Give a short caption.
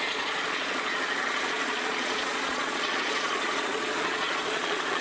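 Class 35 Hymek diesel-hydraulic locomotive's Maybach engine working under power as it hauls the train, heard from an open coach window along with a steady rush of wind and wheel noise.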